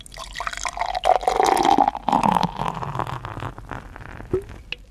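Liquid pouring and gurgling into a vessel for about five seconds, fading toward the end, with a couple of short drips just before it stops.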